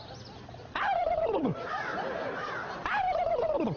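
A man imitating a turkey's gobble with his voice: two loud gobbling calls, one about a second in and one near the end, each sliding down in pitch. A brief faint high whistle comes at the very start.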